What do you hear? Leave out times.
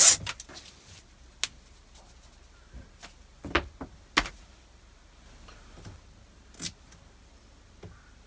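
Adhesive tape being peeled off a boat's steering cable in a few short rips.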